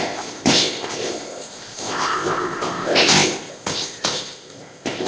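Boxing gloves striking Muay Thai pads held by a trainer: about half a dozen sharp smacks at uneven intervals, the loudest about three seconds in.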